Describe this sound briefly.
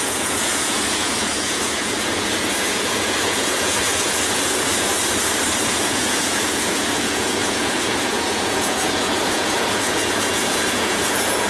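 Diesel-hauled freight train passing.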